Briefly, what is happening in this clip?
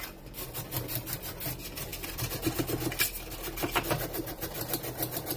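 Beetroot being grated by hand on a grater.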